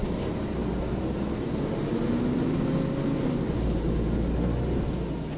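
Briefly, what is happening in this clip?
Mercedes-Benz Citaro G articulated city bus heard from inside the cabin.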